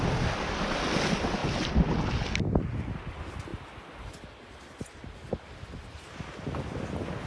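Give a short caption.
Surf washing onto a sandy beach, with wind on the microphone.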